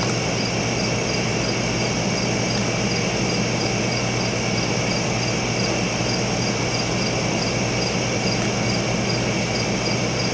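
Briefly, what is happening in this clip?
Crickets chirping in an even, regular rhythm over a steady low hum and hiss.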